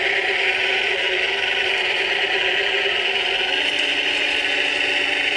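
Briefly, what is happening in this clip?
Scale-model Caterpillar 966 wheel loader's motors and drive running with a steady high-pitched whir while it works.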